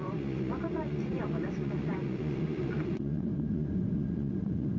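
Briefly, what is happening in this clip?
Boeing 737-800 cabin during the takeoff roll: the CFM56 jet engines at takeoff power give a steady, low, loud noise.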